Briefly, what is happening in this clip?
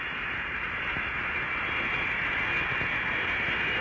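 Boeing 707-320 Intercontinental's four turbojet engines at takeoff power as the airliner comes down the runway toward the listener.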